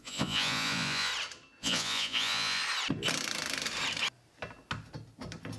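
Cordless impact wrench spinning up and hammering in bursts of about a second each, three in a row and another near the end, as it loosens the 10 mm bolts holding a 2011 Chevy Impala's rear wheel hub bearing assembly to the knuckle.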